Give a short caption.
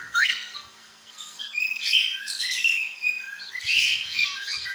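Small parrots chirping in a continuous stream of short, high, quick calls, with a faint steady low hum beneath.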